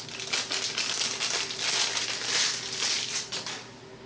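Clear plastic packaging crinkling and rustling as it is handled and unwrapped, a dense run of crackles that stops almost a second before the end, followed by a single small click.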